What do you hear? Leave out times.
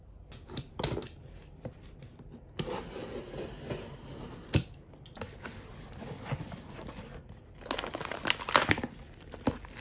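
Plastic food packaging crinkling and rustling as packets are handled inside an opened cardboard delivery box, with cardboard flaps and tape giving sharp rustles and tearing noises in irregular bursts.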